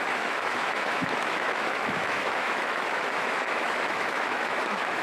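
Large audience applauding steadily, a dense, even patter of many hands clapping.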